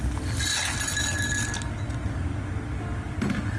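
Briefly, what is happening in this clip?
Dry rotini pasta poured from a bowl into a pot of water.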